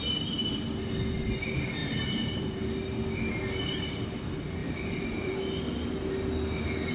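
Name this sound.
freight train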